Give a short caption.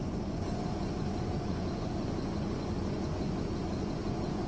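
A 2009 NABI 416.15 transit bus's Caterpillar C13 ACERT diesel engine running under way.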